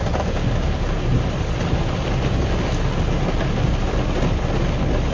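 Steady rumble of a vehicle driving slowly along a wet, muddy dirt track, heard from inside the cab: engine and tyre noise with an even hiss over it.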